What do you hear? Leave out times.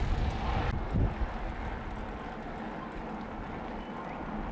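Wind noise on the microphone of a moving mountain e-bike, with the rumble of its tyres rolling on an asphalt road.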